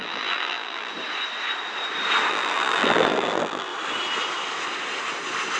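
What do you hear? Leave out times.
Jet engines of a rear-engined McDonnell Douglas twin-jet airliner on final approach, gear down, passing low and close.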